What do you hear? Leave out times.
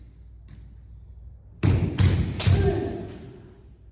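Kendo sparring on a wooden floor.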